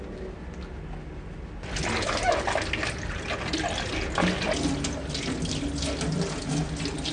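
Kitchen tap water running into a stainless steel sink and splashing over a plastic container as it is rinsed. The flow starts suddenly about one and a half seconds in, with a few light knocks.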